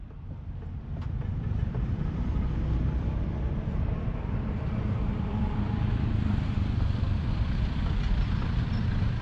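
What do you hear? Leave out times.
Steady street traffic noise, strongest in the low end.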